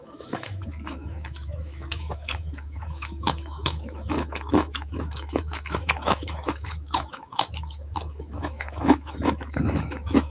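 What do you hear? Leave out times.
Close-miked chewing of rice and fish curry eaten by hand, with many small wet mouth clicks and crunches.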